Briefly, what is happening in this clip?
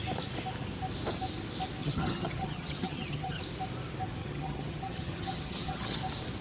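Outdoor ambience: small birds chirping.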